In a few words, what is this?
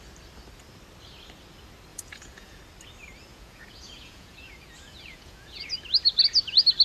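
bird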